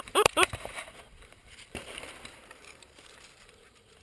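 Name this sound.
person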